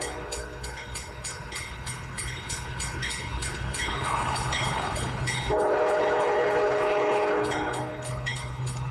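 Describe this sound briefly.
Approaching freight train led by GE AC4400CW diesel locomotives, the engines running with a steady rumble.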